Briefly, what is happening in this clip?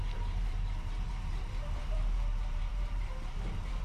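A 1958 Chevrolet Apache pickup's 350 cubic-inch V8 idling steadily.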